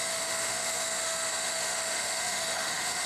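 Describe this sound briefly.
Homelite electric log splitter running.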